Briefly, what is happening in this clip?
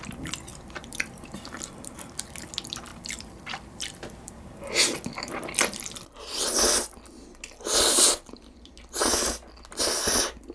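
Close-miked eating of creamy carbonara buldak stir-fried instant noodles: wet chewing and smacking.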